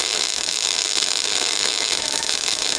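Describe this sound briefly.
MIG welding arc crackling and spitting steadily as 0.023 in ER70S-6 solid wire is run without shielding gas, the arc unshielded and throwing sparks.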